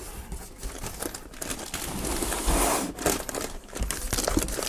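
Cardboard box being opened by hand: flaps pulled back and packaging rustling and crinkling, with scrapes and a few light knocks.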